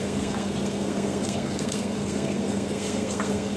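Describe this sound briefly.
Tarot cards being handled and laid on a table.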